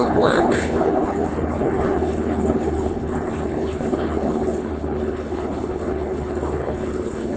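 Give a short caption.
A steady engine drone with slowly drifting pitch, the loudest thing throughout. Over it, a few light clicks and scrapes of a utility knife cutting into a graft's wood.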